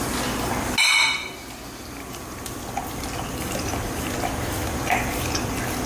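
Siberian husky licking and lapping at his bowl with wet slurping sounds after finishing his food, with a sharp ringing clink about a second in.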